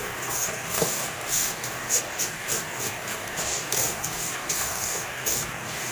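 Spatula stirring dry vermicelli frying in ghee in a steel pot: rustling and scraping over a steady hiss, with a knock of the spatula against the pot about half a second in and again near the end.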